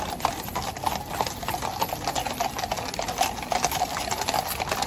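Hooves of a column of Household Cavalry horses clip-clopping on the road as they pass at a walk, a dense, irregular clatter of many hoofbeats.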